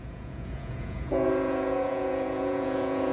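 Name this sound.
train horn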